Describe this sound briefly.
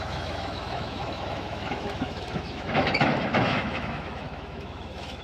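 Ford 4000 tractor engine running under load as it pulls a loaded log trailer.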